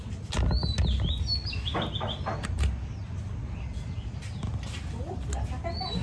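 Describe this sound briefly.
A few sharp knocks and clicks on metal as raw pork slices are lifted from an aluminium colander and laid into an aluminium bowl.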